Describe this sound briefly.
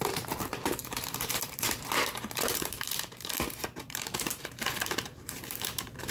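A 2020-21 Panini Select trading-card hanger box being ripped open: a short rustle.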